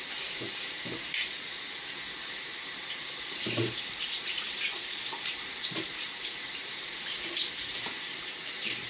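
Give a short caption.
Hands rubbing and raking steamed couscous grains in a ceramic plate, working in water between steamings so the grains absorb it evenly: a steady grainy rustle with a few sharp clicks against the plate.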